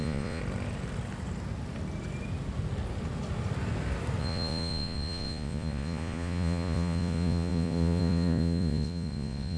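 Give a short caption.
Heavy rain on a wet street with road traffic: a steady low engine rumble under the hiss of rain and tyres on water.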